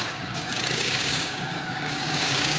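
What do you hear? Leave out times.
Motorcycle engine running steadily as the bike circles the wall of death.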